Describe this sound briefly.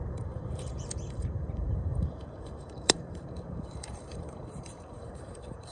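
Small plastic clicks and rustling from a fish lip grip being clamped on a bass's jaw and hooked onto a hand scale.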